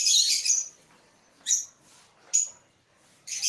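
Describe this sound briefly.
Aviary lovebirds and a cockatiel chirping.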